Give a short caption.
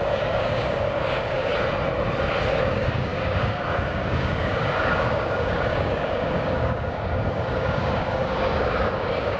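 KLM Embraer 190 airliner's twin GE CF34 turbofans running as it rolls along the runway after landing, with a steady engine tone.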